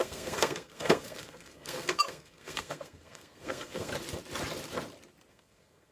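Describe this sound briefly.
Paint being splashed and flicked onto a canvas.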